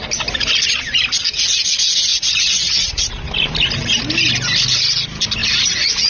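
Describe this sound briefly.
A flock of budgerigars chattering and warbling without a break: many fast, high chirps running over one another.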